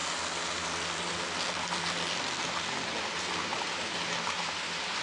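HO scale model freight train rolling past close by, its wheels on the track making a steady rushing noise with a faint low hum underneath.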